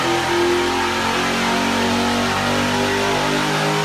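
Engine running on an engine run stand, loud and continuous, its pitch shifting a little: "What a noise!"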